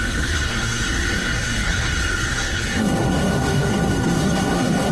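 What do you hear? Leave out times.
CH-47 Chinook tandem-rotor helicopter heard from inside the cabin in flight: a steady whine of several fixed tones over a low rumble from the transmissions and turbines.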